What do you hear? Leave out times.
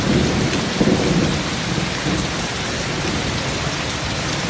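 Steady rain falling under deep rolling thunder.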